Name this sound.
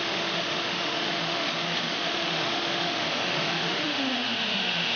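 table saw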